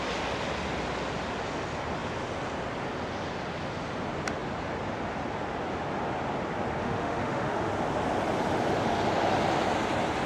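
Big Thompson River floodwater rushing steadily across flooded ground, a constant hiss of moving water that swells a little near the end. One brief click about four seconds in.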